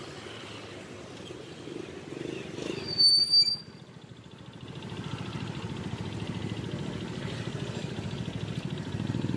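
Motorbike and scooter traffic running past, with a nearby motorbike engine pulsing more loudly in the second half. About two and a half seconds in, two short, shrill, high-pitched tones stand out as the loudest sounds.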